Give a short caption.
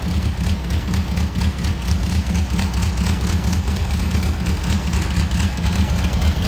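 Brantly B2 helicopter's four-cylinder piston engine running steadily on a ground run, its first run in years after the fuel lines were cleaned and the filters replaced.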